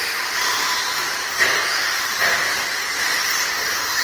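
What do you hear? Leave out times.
Several radio-controlled stadium trucks racing on a dirt track, their motors whining and tyres running on the dirt.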